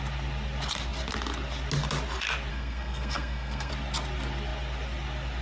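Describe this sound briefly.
Irregular small clicks and taps of someone eating a fast-food breakfast, handling the cup, packaging and plastic cutlery, over a steady low hum.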